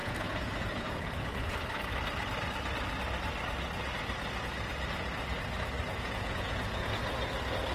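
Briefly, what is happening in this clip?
Diesel engine of a Scania R tractor unit idling steadily.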